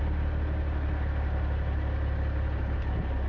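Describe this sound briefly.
Caterpillar C15 inline-six diesel of a Peterbilt 379 running steadily at low revs while the truck backs slowly with small steering corrections.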